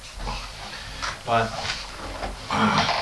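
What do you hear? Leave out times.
Men's voices, a short word and some vocal sounds.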